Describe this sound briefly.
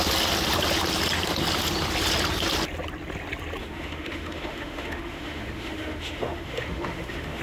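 Small open boat under way: a steady low motor hum with water rushing and wind on the microphone.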